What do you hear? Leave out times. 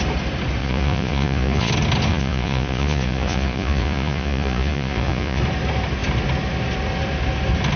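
Inside the cab of a Suzuki Futura pickup on the move.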